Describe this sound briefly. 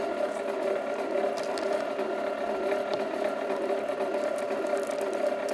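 BLUEROCK MWS-808PMO motorized wire stripper running, its 1 HP electric motor and gear drive giving a steady hum. Stranded THHN copper wire is fed through the cutting channels, with occasional brief scrapes and rattles as the wire goes through.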